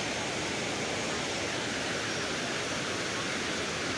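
Floodwater pouring over a small dam and churning below it, a loud, steady rush of water.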